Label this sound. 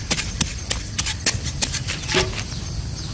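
digging tool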